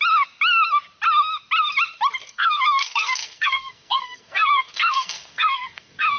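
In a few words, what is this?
puppy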